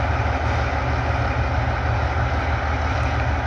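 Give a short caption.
TGM4 diesel-hydraulic shunting locomotive running light, its diesel engine droning steadily as it moves away, slowly fading.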